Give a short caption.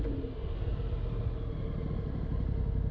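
Honda NC750X motorcycle's parallel-twin engine heard while riding.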